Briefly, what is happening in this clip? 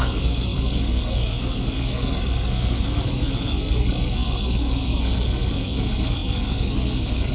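Heavy diesel machinery running steadily, an even low rumble with a constant hiss of noise over it.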